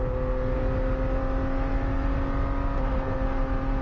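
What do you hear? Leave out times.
BMW E36 race car engine heard from inside the stripped cabin, pulling hard on track.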